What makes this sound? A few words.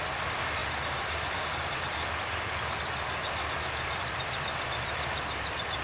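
model train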